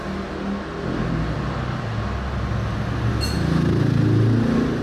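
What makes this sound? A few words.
traffic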